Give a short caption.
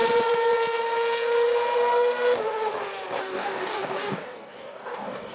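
High-revving single-seater racing car engine passing the grandstand.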